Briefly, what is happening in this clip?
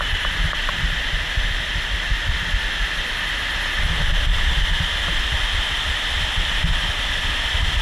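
Steady rush of shallow water running down a waterfall's rock cascades.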